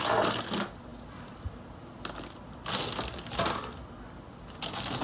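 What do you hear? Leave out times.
Clear plastic zip-lock bags crinkling as they are handled and shifted, in three short bursts with quieter gaps between.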